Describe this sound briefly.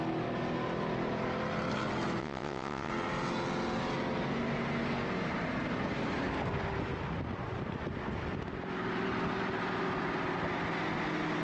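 Dodge Challenger V8 engine running steadily at highway speed, heard from inside the car's cabin with heavy road and wind noise.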